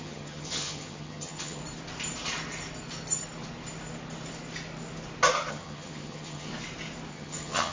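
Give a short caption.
A dog making short, irregular sounds and moving about.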